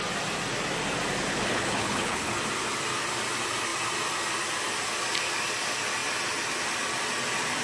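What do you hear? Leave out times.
A steady hiss of rushing air.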